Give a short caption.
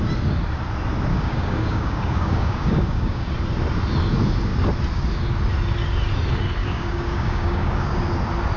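Steady vehicle noise: a continuous low rumble with a steady hum, unchanging throughout.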